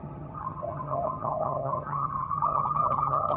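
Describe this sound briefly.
Zebra dove cooing.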